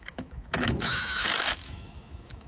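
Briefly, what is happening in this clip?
Cordless power driver spinning bolts into a scooter's engine casing in short bursts.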